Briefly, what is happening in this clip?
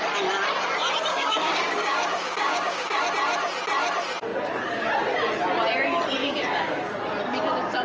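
Indistinct chatter of many overlapping voices in a busy room, with no one voice standing out.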